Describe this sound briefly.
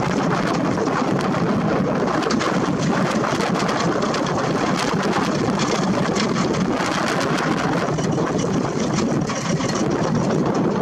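Hydraulic crawler excavator's diesel engine running steadily as it works, digging rock and dirt.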